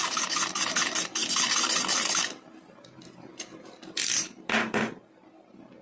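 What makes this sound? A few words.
screwdriver scratching glass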